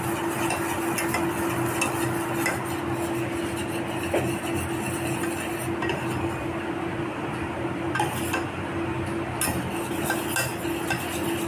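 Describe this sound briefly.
Wire whisk beating khaman dhokla batter in a stainless steel bowl: a steady swishing with scattered light clicks of the wires against the bowl, over a steady low hum.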